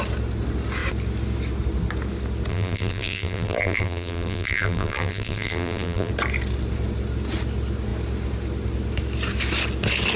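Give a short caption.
Small plastic craft containers being handled while foam beads and glitter are poured and sprinkled onto slime in a glass tray. The sound is scattered clicks and taps, with a few short rattling, hissing pours.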